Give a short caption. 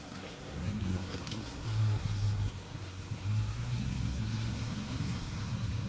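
Leftover petrol trickling and pouring out of a generator's fuel tank through a hose into a container.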